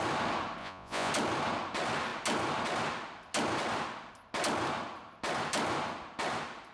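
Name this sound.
pistol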